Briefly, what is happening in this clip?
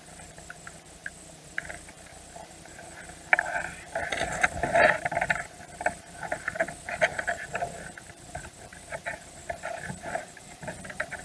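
Irregular clicking, tapping and scraping of Dungeness crab shells and claws against the baited container and the camera housing, heard underwater.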